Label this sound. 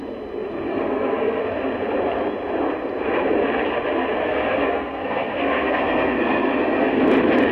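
jet engine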